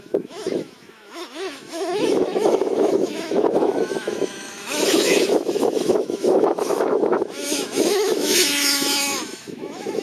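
Traxxas T-Maxx nitro RC truck's modified 3.3 two-stroke glow engine with a drilled-out resonator pipe, revving hard with a high buzzing whine whose pitch rises and falls with the throttle. It gets much louder about one and a half seconds in as the truck drives up a dirt pile under load.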